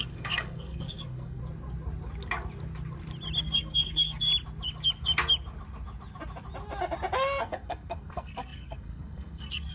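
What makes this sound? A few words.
duckling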